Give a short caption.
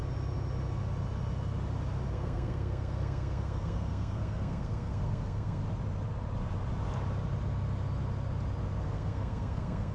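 Semi truck's diesel engine droning steadily under way, heard from inside the cab with road noise.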